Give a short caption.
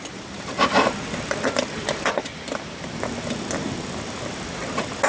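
Scattered knocks, clicks and clatter as a shield and its metal fittings are handled and turned on a workbench.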